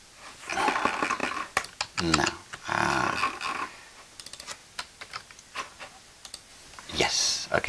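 Typing on a computer keyboard: quick runs of key clicks, densest in the second half, with soft muttering in between.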